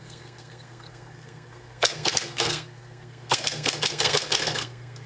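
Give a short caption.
Smith-Corona Electra 12 semi-electric typewriter typing a sentence: runs of rapid key strikes with short pauses between them.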